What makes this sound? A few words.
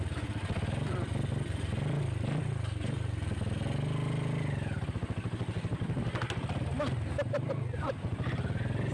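motorcycle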